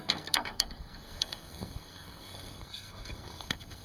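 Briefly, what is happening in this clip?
Wind rumbling on the microphone in a small boat.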